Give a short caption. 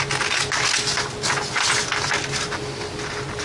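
Scissors cutting through a sheet of printer paper in runs of quick snips with short pauses between them.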